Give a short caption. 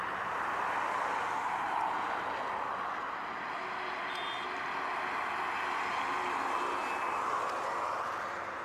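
Loaded diesel trucks and road traffic passing close by on a highway, the engine and tyre noise swelling and fading several times as vehicles go past.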